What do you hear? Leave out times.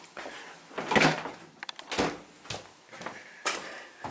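Handling noises from a heavy vacuum-packed slab of sirloin beef being taken out of a fridge and set down on a wooden chopping board: several separate knocks and clatters.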